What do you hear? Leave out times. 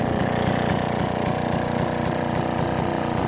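Villiers Mar-Vil stationary engine, a small air-cooled single-cylinder two-stroke, running steadily with a fast, even firing beat.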